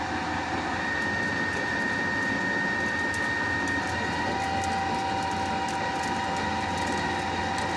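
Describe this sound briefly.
Chinese-made CNC lathe running a G71 roughing cycle on bar stock: several steady whines from the machine shift in pitch a few times over a constant running noise.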